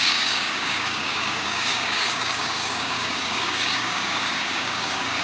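Case IH combine's diesel engine running steadily.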